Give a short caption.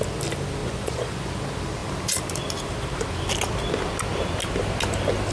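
Someone eating crispy fish-sauce-fried chicken tails: irregular sharp clicks and crunches of biting and chewing, over a steady low hum.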